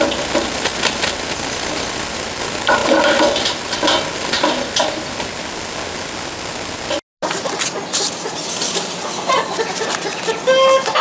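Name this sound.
bird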